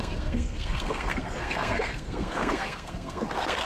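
Shallow river water splashing and sloshing in irregular bursts, as someone wades through it.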